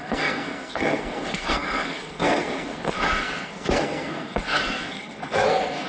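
A hiker puffing hard while climbing, quick breaths in and out a little over once a second, with footsteps on a rocky dirt trail.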